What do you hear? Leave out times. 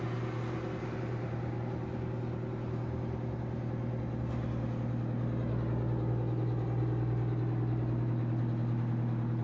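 Detroit Diesel 8V92T two-stroke turbocharged V8 diesel of an airport crash truck idling steadily.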